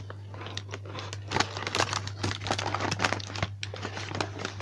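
Food packaging crinkling and rustling as it is handled, a few crackles at first and then a dense run of them from about one and a half seconds in, over a low steady hum.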